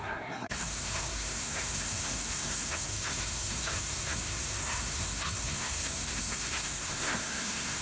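Steady hiss of a garden hose spraying a hard jet of water, starting suddenly under a second in, with a few brief faint sounds over it.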